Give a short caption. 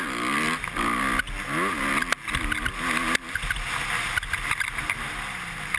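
2013 Honda CRF250R's single-cylinder four-stroke engine revving up and down repeatedly through the gears, heard from a helmet-mounted camera. The helmet visor squeaks over the bumps.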